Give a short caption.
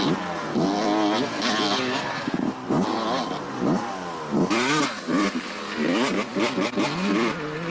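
Dirt bike engines revving hard, their pitch climbing and dropping again and again as the bikes accelerate and back off along the track.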